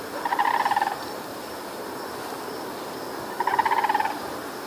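An animal calling twice, about three seconds apart: each call is a rattling, rolling note under a second long, over a steady outdoor background hiss.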